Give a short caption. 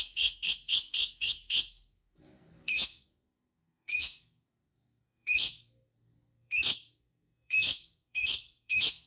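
Lovebird calling: a quick run of sharp, high chirps.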